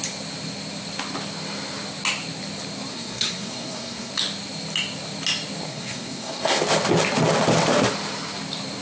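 Mouth sounds of a person eating: soft wet clicks and lip smacks of chewing, spaced about a second apart, then a louder crackly run of clicks for a second or so about six and a half seconds in.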